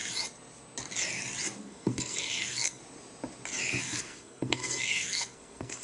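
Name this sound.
razor honing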